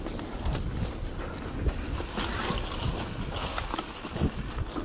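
Hardtail mountain bike rolling downhill on a dirt trail, heard from a handlebar-mounted camera: wind rumble on the microphone, tyres running over dirt and dry leaves, and the bike rattling and clacking over bumps, with a sharper knock about four seconds in.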